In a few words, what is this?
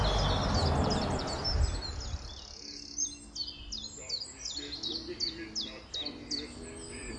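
bird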